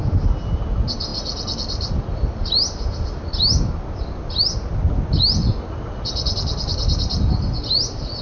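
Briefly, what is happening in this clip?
Caged decoy sunbird calling steadily.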